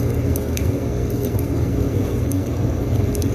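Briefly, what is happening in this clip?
Firewood logs burning in a wood stove, crackling with scattered small pops over a steady low rumble.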